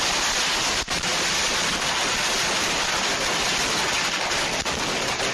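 A large stash of fireworks going off at once: a continuous, very loud barrage in which the individual bangs and crackles blur into one harsh roar. It is heard through a security camera's microphone, which it overloads into a distorted wash.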